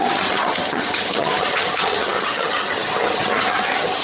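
Golden Retriever panting, with a brief whine at the start and light scattered clicks as it moves about.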